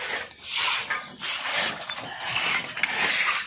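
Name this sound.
broom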